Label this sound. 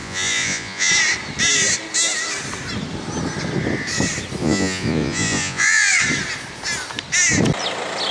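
bird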